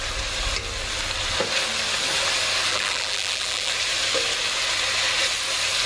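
Sliced onions and garlic sizzling in hot oil in a stainless steel pot as they sweat over medium heat, stirred with a wooden spoon that scrapes and knocks lightly against the pan. The sizzle is a steady hiss that cuts out for an instant near the end.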